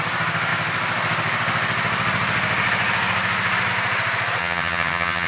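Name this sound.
motorcycle engine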